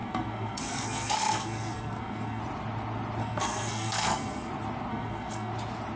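A hand-held air tool gives two short hissing bursts, about three seconds apart, the first louder and ending in a brief whine. A steady low hum runs underneath.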